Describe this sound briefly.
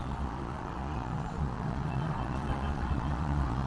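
Road traffic on a nearby road: a steady wash of passing cars and minibuses.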